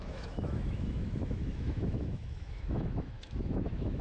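Strong wind buffeting the microphone, a loud rumbling roar that swells and dips in gusts.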